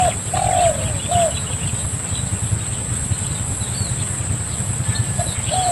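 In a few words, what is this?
dove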